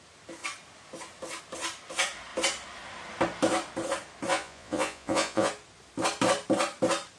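A pet crow pecking with its beak at the wall behind a chest of drawers: a string of short, sharp taps, sparse at first and coming about three a second from about halfway through.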